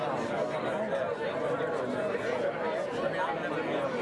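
A crowd of people chatting all at once: a steady babble of many overlapping conversations, with no single voice standing out.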